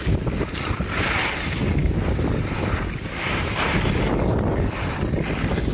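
Wind buffeting the microphone of a camera carried by a moving skier, a heavy steady rumble, with the hiss of skis scraping over packed snow swelling with each turn, roughly once a second.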